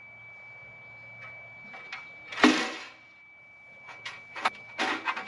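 Sharp metal clanks and knocks from work at a Wood-Mizer LT40 bandsaw mill's saw head after a band break. One loud clank comes about two and a half seconds in and a quick cluster of knocks near the end, over a faint steady high-pitched tone.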